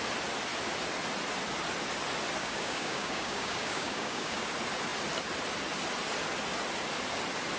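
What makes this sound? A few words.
waterfall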